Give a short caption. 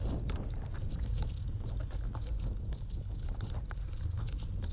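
Wind buffeting an action camera's microphone on a mountain bike riding a rough, wet gravel track. The rumble carries constant rattling and knocking from the bike over the stones.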